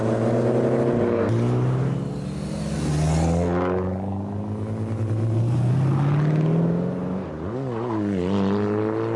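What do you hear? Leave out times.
Car engine accelerating, its pitch climbing in three long rises with a drop after each, like gear changes.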